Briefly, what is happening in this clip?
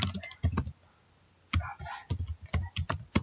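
Typing on a computer keyboard.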